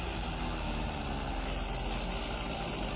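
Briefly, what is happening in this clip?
Diesel farm tractor engine running under load as it pulls a trailer loaded with stone slabs, with the engine pitch shifting now and then.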